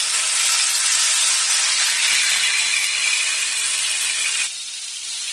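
Pieces of fish rubbed with turmeric, chilli powder and salt sizzling loudly in hot oil in a frying pan as they go in to fry. The sizzle drops off sharply about four and a half seconds in.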